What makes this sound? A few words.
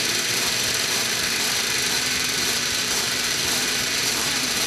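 dirt bike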